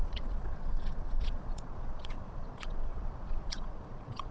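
A man chewing and biting grilled meat off the bone close to the microphone, with irregular sharp clicks of his mouth and teeth.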